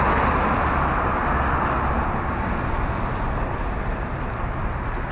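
Road traffic on wet pavement: a steady tyre hiss with a low rumble, slowly fading away.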